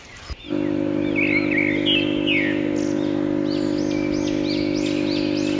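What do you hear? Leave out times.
Wild birds chirping and calling repeatedly in short bursts of hooked, whistled notes.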